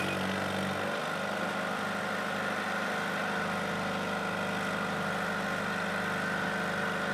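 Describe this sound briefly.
Crawler dozer's engine idling steadily.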